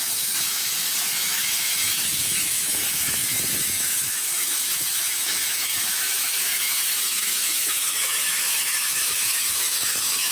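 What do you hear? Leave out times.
300 W handheld pulsed laser cleaner ablating rust from metal: a steady rapid crackling buzz over a hiss.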